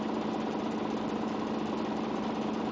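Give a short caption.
Scania CN94UA OmniCity city bus engine idling steadily, heard from inside the passenger cabin.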